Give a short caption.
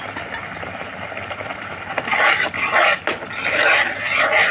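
A perforated steel ladle stirring thick, bubbling rajma curry in a metal pot.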